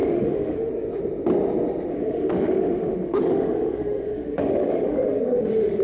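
Padel rally: a padel ball struck back and forth with solid paddles and bouncing on the court, about five sharp pops roughly a second apart over a steady background din.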